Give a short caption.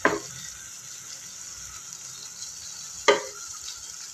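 Chopped onion and tomato frying in oil in a nonstick kadhai with a faint steady sizzle, while a spatula stirs and scrapes through them.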